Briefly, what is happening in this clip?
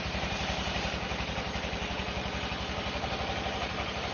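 Sawmill machinery running steadily: an even, engine-like drone at a constant level.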